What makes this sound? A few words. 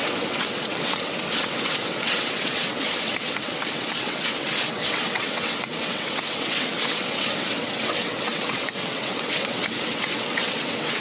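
rain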